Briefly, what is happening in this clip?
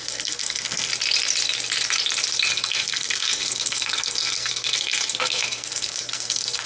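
Hot oil crackling and sizzling as dried chiles are quickly fried in a pan, a dense, even crackle of many small pops.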